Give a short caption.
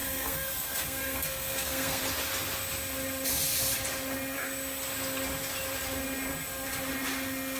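Salvagnini P4 CNC panel bender running through a bending cycle.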